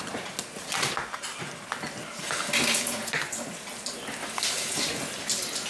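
Boning knife cutting through raw whitetail deer meat and sinew along the hind-quarter bone while the muscle is pulled away by hand, with irregular small clicks and scrapes.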